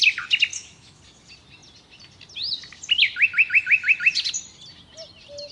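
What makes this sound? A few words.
nightingale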